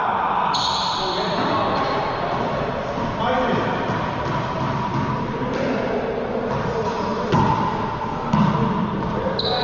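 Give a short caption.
Racquetball ball struck by racquets and bouncing off the walls and hardwood floor of an enclosed court: a string of sharp, echoing hits.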